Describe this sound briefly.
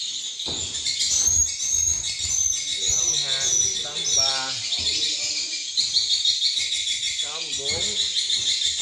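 Swiftlet calls played through tweeter speakers mounted on the nesting beams: a dense, continuous high twittering that does not let up.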